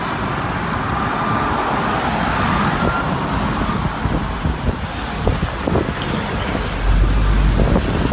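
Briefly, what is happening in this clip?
Motor traffic passing on a town street, heard from a moving bicycle, with wind rumbling on the microphone.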